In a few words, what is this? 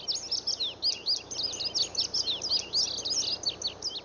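bird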